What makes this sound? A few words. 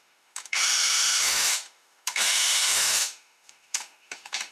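power drill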